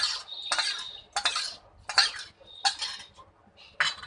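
A steel spoon stirring and scraping around a small steel bowl of citric acid dissolved in water, scraping and clinking against the sides in about six strokes, some leaving a short metallic ring.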